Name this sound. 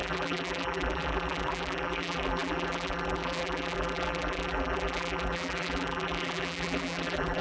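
rain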